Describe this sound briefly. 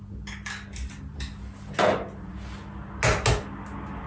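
Kitchen dishes and utensils knocking and clinking.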